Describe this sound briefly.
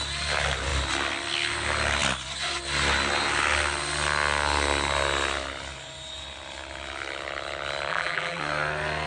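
Radio-controlled helicopter lifting off and flying around, its rotor and motor running at flying speed with a steady high whine.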